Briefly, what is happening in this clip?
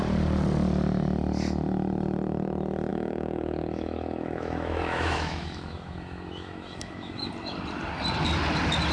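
Road traffic passing close by: motor scooters go by one after another over the low, steady running of a diesel truck engine.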